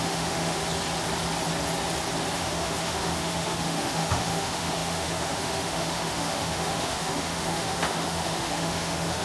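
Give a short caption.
Whole fish deep-frying in a wok of hot oil: a steady, even sizzle of bubbling oil.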